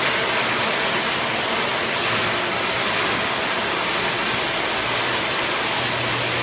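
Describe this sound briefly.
Large injection molding machine for HDPE pipe fittings running: a steady hiss-like machine noise.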